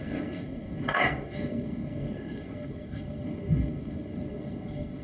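A fingertip stirs dry ground spices in a small ceramic dish, making faint scratching and rubbing. There is one louder, short scrape about half a second in.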